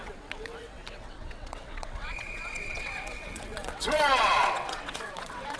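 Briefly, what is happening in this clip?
Spectators' voices chattering and calling across a rugby pitch.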